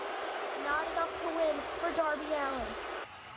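A voice speaking over a steady rush of background noise, which cuts off abruptly a little over two and a half seconds in.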